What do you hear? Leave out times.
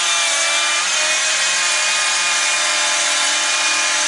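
Stihl battery-powered chainsaw running steadily at full speed as it cuts a piece of wood at an angle, with an even motor whine.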